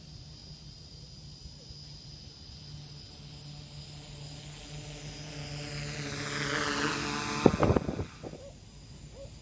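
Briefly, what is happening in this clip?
Quadcopter's motors and propellers buzzing, growing louder as it flies in close overhead and fading as it moves away.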